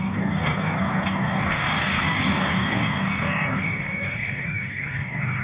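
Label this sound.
wok burner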